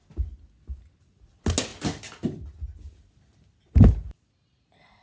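A series of thumps and bumps from a child scrambling about, with the loudest, heaviest thump about three and a half seconds in as he leaps onto a bed.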